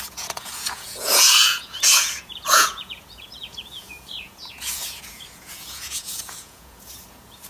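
Pages of a hardcover picture book being turned: three quick paper swishes, with a softer one later. Between them comes a brief run of faint, high chirps.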